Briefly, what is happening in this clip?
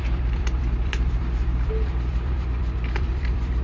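Domestic cat purring steadily close up as she is patted, with scattered sharp clicks of her crunching her food.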